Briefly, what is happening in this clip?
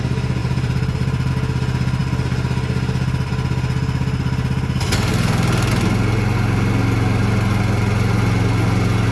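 An engine idling steadily.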